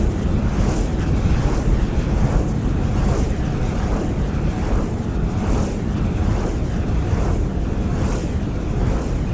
warns, skarlerdyk: wind turbine - the city, the country & me: wind turbine
wind turbine
the city, the country & me: june 15, 2014
15 June, ~14:00